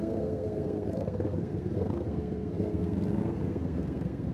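Sport motorcycle engine running at low road speed, with the engines of a group of motorcycles riding close around it.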